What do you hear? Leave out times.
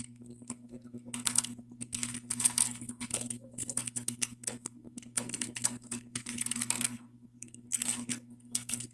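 Irregular runs of quick key clicks: typing on a computer keyboard, in bursts with short pauses.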